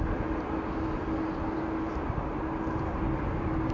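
Boeing 787-9 airliner's jet engines at takeoff power as it climbs out: a steady rumble with a steady low tone running through it.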